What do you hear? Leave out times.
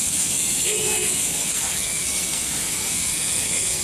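Steady outdoor background hiss with a low rumble underneath, no distinct events.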